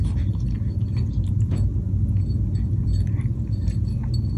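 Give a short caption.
A British shorthair cat and a lynx point Siamese kitten eating side by side: irregular crunching of dry kibble and wet-food chewing, heard as many small clicks over a steady low hum.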